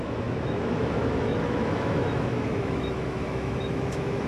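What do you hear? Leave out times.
Inside the cab of a Mack garbage truck, its diesel engine runs with steady road and cab noise as the truck drives and turns at low speed.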